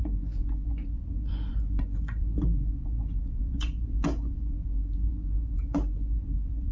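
Close-up eating sounds: a metal fork cutting into a soft, cream-filled Swiss roll cake on a plastic tray, with small squishy sounds, scattered light clicks and chewing. Two sharper clicks stand out, one a little past halfway and one about five and a half seconds in.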